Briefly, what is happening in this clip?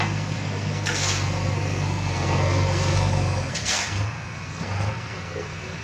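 JCB 3DX backhoe loader's diesel engine running with a steady low drone while the backhoe bucket works in gravel.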